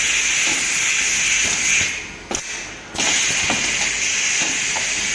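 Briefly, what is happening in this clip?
Automatic PE stretch-film soap wrapping machine running.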